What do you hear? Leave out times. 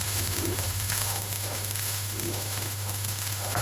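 Rice frying in oil in a non-stick frying pan, a steady sizzle.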